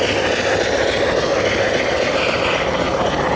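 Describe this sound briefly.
LGB garden-scale model steam locomotive and carriages running along the track, heard over the steady din of a busy exhibition hall.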